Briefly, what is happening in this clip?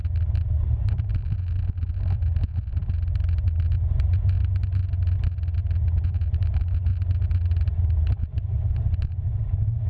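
Polaris 570 ATV's single-cylinder four-stroke engine running steadily while riding a gravel trail, with frequent clicks and rattles from stones and the bouncing machine.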